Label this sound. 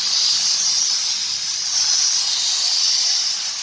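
steam cleaner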